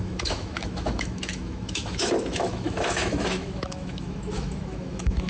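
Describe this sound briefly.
Handling noise from a phone held close up.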